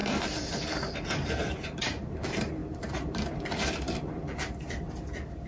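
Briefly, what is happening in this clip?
Knife and fork cutting through a slice of bread-quiche toast on a ceramic plate: repeated light scrapes and clinks of steel cutlery against the plate.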